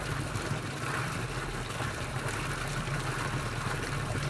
Fromelennes, Place des Rentiers, the fountain
Fromelennes, France, 30 July 2011